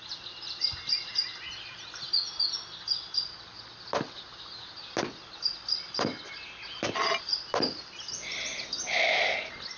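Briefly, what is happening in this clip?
Small birds chirping in repeated short high bursts as quiet background ambience.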